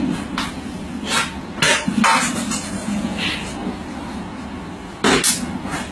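Plastic water bottle knocking on a hard shelf and floor: a pair of sharp knocks about two seconds in as it goes off the shelf, then another cluster of knocks a little after five seconds as it is set down again.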